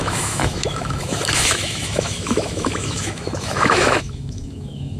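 Water sloshing and splashing around the legs of someone wading through shallow lily-pad water, in several surges with a few sharp clicks, stopping about four seconds in.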